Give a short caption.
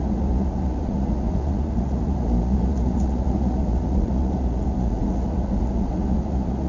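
Car driving along a road, heard from inside the cabin: a steady low rumble of engine and tyres that holds constant throughout.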